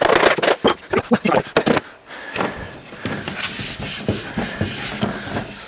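A mallet tapping the glued joints of an oak door frame home: a quick run of sharp knocks over the first two seconds. Then quieter scraping and rubbing as the wooden frame is handled and lifted off the bench.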